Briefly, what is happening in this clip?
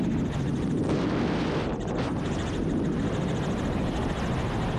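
Helicopter in flight heard from on board: the steady, loud noise of the rotor and engine, with wind buffeting the microphone.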